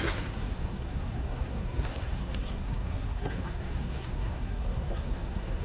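Steady wind rumble on the microphone, with a brief rustle at the start and faint scattered clicks from a rod and spinning reel as a fish is reeled in.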